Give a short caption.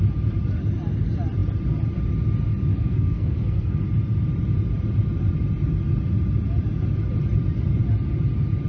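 Airliner cabin noise on a low approach: a steady, loud low rumble of the jet engines and airflow.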